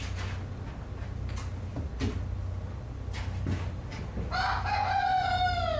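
A rooster crowing once near the end: one long call of about a second and a half that falls in pitch as it ends. Before it come short scattered chicken clucks over a steady low hum.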